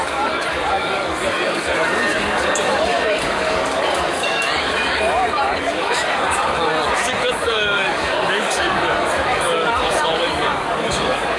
Aarau, Kirchplatz, Evening before Maienzug, Schweiz - Vorabend Kirchplatz2
The mass is still excited by some sounds of two canons, the bells of the church are playing a tune, a marching band crosses the square in front of the church.
Aarau, Switzerland, 30 June 2016, ~17:00